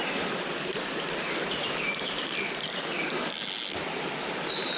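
A steady faint rush of shallow running river water, with a few short high bird chirps near the end. There is a short hiss ending in a click about three and a half seconds in, and a couple of faint clicks.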